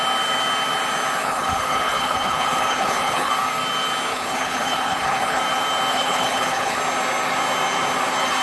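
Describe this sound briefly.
Electric heat gun switched on.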